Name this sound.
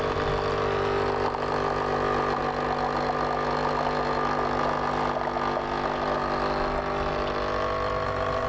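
coffee machine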